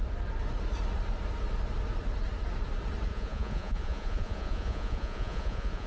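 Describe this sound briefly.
Riverboat's engine running steadily, a loud, even low rumble with no change in speed.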